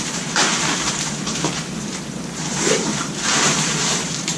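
Clear plastic bag rustling and crinkling as it is handled and unwrapped, in uneven swells, with a light click about half a second in.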